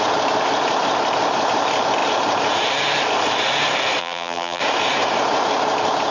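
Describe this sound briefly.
Gasoline chainsaw running steadily while cutting limbs of a felled tree.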